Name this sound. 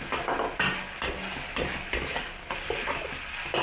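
stir-frying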